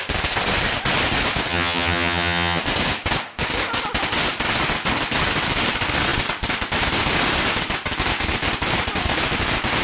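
A long string of red paper firecrackers going off on paving stones: a very loud, unbroken run of rapid bangs, with a brief lull about three and a half seconds in.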